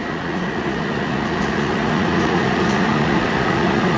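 Steady mechanical hum with a few held tones, growing slightly louder, and a few faint ticks.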